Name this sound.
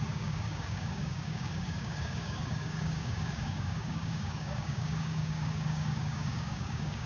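ambient noise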